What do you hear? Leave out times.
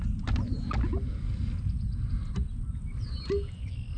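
Wind rumbling on the microphone, with a few sharp clicks and taps as the cut ends of PEX-A water tubing are handled and bent.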